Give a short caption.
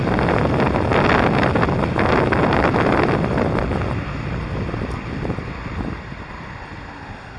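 Wind buffeting a motorcycle-mounted camera's microphone, over the motorcycle's engine and road noise while riding.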